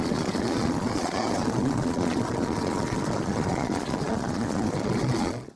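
Loud, steady rumble and hiss of wind and sleet striking the camera microphone and the umbrella held over it. It cuts off suddenly just before the end.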